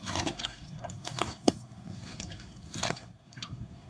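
Footsteps of a person in boots crunching irregularly over dry pine needles, twigs and stones, with one sharp click a little under two seconds in, the loudest sound.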